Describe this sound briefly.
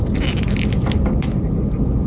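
Thin metal tool scraping and ticking against a deadbolt lock cylinder while prying at its stubborn top plate, with three sharp metallic clicks.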